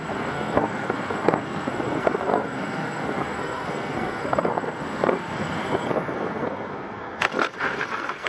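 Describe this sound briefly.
Air rushing over the microphone of an RC plane's onboard camera in flight, with a faint steady high whine from its electric motor.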